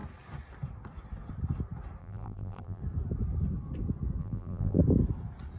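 Irregular low rumbling with scattered bumps, strongest about five seconds in: wind buffeting the microphone and handling noise.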